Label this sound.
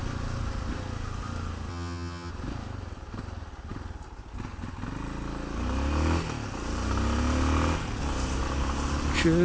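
motorcycle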